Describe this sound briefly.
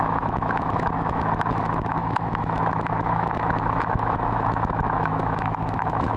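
Subaru Sambar kei truck's small engine idling steadily.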